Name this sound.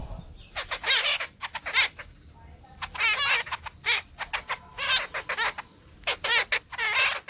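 jungle babbler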